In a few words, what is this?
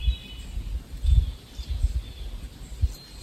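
songbird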